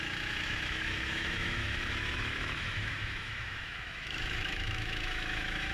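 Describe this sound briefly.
Indoor rental go-kart engines at racing speed, the pitch climbing on each straight and dropping back as the kart lifts off for the corners, with a steady rushing noise underneath.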